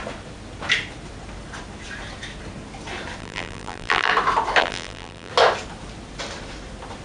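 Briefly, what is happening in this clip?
Hard plastic clicks and knocks from a Dog Smart dog puzzle toy, its red board and bone-shaped lids being handled and set down.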